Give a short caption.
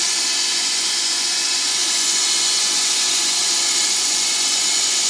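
CNC-converted Grizzly G0602 benchtop metal lathe turning a 30° point on bar stock with a carbide insert: a steady hiss of the cut and spray over a constant motor whine. The owner calls the speeds for this cut all wrong.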